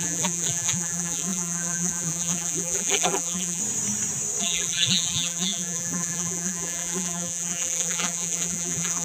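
Steady high-pitched chirring of insects, with a few short rustles and crackles of dry leaf litter as cats move about in it, the loudest about three and five seconds in.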